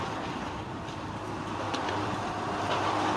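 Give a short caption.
Heavy demolition machinery at work. A loud rushing crash of concrete debris breaking away and falling comes first.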